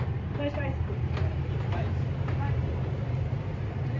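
Background chatter in a busy diner, with faint voices over a steady low hum.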